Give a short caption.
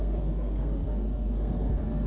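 Steady low hum under a constant noisy rumble.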